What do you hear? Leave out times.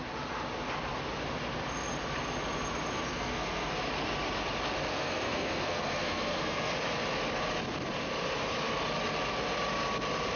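Parked diesel semi trucks idling: a steady engine drone with a faint steady whine over it, unchanging throughout.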